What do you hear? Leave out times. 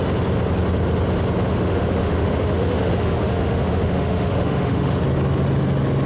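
Helicopter engine and rotor noise heard inside the cabin in flight: a loud, steady drone.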